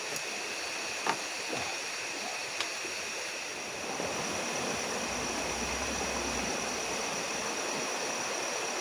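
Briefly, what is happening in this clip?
A river flowing with a steady rush of water, under a steady high-pitched drone of night insects. A few small knocks come from close by.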